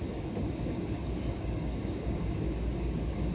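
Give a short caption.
Steady low rumble of car engine and tyre noise from a car driving along a wet, slushy city road.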